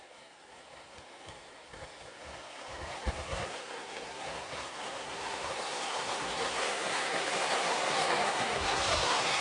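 Rushing, splashing water from a small hot-spring waterfall pouring into a rock pool, growing steadily louder, with occasional low buffeting of wind on the microphone.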